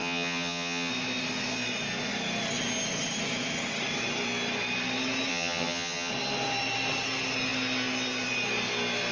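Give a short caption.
Pro-Tech 10-inch benchtop table saw switched on.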